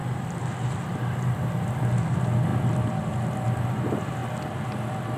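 Distant diesel freight train crossing a steel truss bridge: a steady low rumble from the locomotives and rolling cars, mixed with wind noise.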